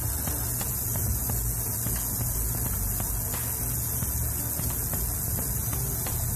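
Water running from a garden hose spray nozzle onto a wooden deck, a steady hiss, with a low steady hum underneath.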